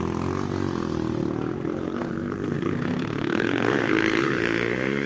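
Motocross dirt bike engine revving hard as the bike accelerates past and away, its pitch rising and falling repeatedly with the throttle.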